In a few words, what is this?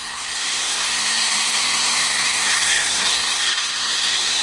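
electric drill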